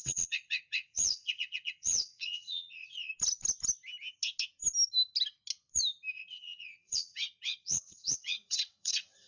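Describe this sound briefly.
A male tledekan gunung (hill blue flycatcher) singing loudly and without letup: rapid, varied high whistled notes that sweep up and down, mixed with sharp ticks, broken only by a few brief pauses.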